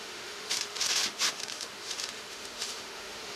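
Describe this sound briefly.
Honeybees humming steadily around an open wooden hive, with runs of quick, sharp clicks and taps from handling the hive box, frame and newspaper sheet.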